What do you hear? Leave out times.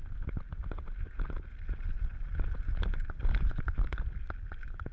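Mountain bike riding down a gravel trail: rumble of wind on the microphone, tyres on loose gravel, and the bike rattling, with many clicks and knocks over the bumps.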